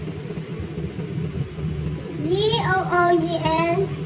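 A high female voice singing a short rising phrase, then holding a note, over a steady low background hum, starting a little past halfway.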